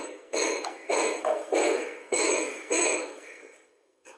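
A series of about six sharp knocks, roughly half a second apart, each ringing briefly: PVC drain fittings, a reducer bush with a rubber washer, being knocked and pushed into a pipe bend. The knocks stop a little past halfway.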